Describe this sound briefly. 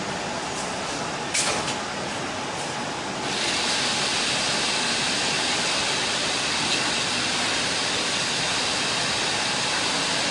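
Multi-spindle CNC gantry boring machine with servo-driven drill heads running.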